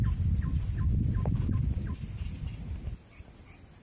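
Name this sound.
insects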